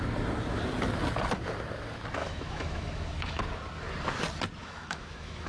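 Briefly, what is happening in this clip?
Skateboard rolling with a steady rumble of its wheels, broken by several sharp clacks of the board.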